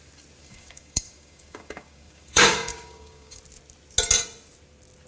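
A spoon clanking against a metal pot while serving chili. Light taps and scrapes, then one loud clank about two and a half seconds in that leaves the pot ringing, and a second clatter about a second and a half later.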